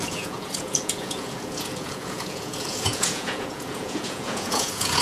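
Kitchen knife scraping and cutting along a sea bream on a wooden cutting board: short, scattered scratchy strokes, with a few stronger ones about three seconds in and near the end.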